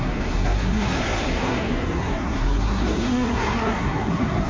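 Oilfield pipe laydown machine's engine and hydraulics running loud, with a whining tone that rises and falls several times as the control levers are worked.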